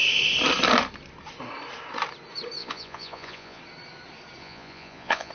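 Week-old quail chicks peeping, with a run of quick, high, downward-sliding peeps a couple of seconds in. The first second holds a loud hiss like a puff of air, and a few sharp clicks come near the end.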